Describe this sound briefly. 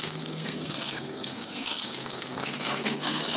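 Irregular rustling and crackling.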